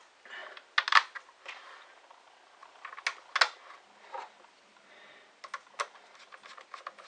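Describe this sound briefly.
Light clicks and clatter of small screws being handled and fitted into a Ridgid X2 drill's plastic housing.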